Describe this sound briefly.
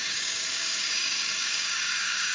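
Compressed air hissing through the venturi of a vacuum coolant filler, drawing a vacuum on the car's cooling system.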